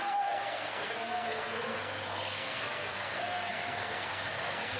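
Several 1/8-scale nitro RC buggy engines revving and whining in short rising and falling bursts as the cars race around the track. The sound echoes through the large hall over a steady background of voices.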